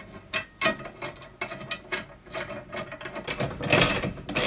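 Metal parts clicking as a bolt is fitted through a lever's bearing pivot, then a socket ratchet wrench clicking rapidly while the pivot nut is tightened. The ratcheting grows faster and louder about three and a half seconds in.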